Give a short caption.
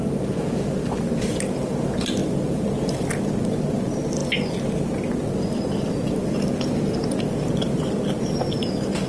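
Close-miked biting and chewing of soft steamed vegetable momos.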